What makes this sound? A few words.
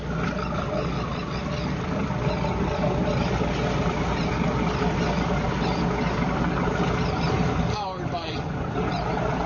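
boat engine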